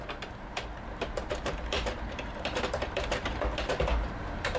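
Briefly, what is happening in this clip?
Typing on a computer keyboard.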